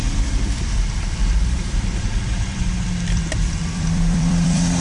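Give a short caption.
Traffic on wet city streets: a steady low vehicle rumble.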